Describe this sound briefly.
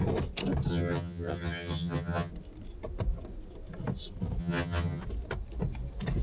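Irregular plastic clicks, knocks and rattles of a Volkswagen Amarok instrument cluster being plugged into its wiring harness and worked into its opening in the dashboard.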